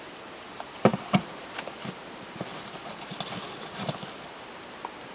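Hands handling a small plastic action figure: scattered light clicks and taps of plastic parts and fingers on the toy, with two sharper clicks about a second in.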